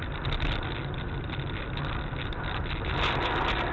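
Car engine and road noise, steady and low, with a few faint clicks. The noise grows rougher and a little louder about three seconds in.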